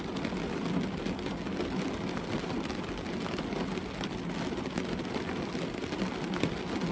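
Light rain falling on a car's roof, bonnet and windscreen, heard from inside the car: a steady low hiss scattered with sharp ticks of single drops.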